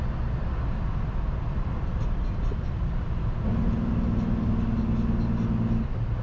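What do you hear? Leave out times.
Kenworth W900L semi truck's diesel engine running steadily while driving, heard inside the cab over road noise.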